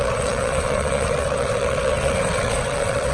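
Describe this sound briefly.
Bare Volvo B11R bus chassis, each with a six-cylinder Volvo D11 diesel engine, driving slowly past in convoy; a steady low diesel rumble.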